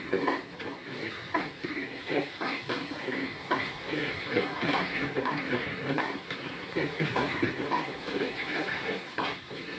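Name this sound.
wok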